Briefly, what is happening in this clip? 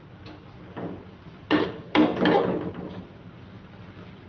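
Metal spatula scraping and knocking against a metal wok while stir-frying.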